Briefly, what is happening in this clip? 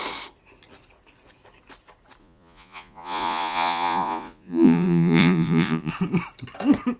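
Ramen noodles slurped in four long sucking pulls, with chewing between them.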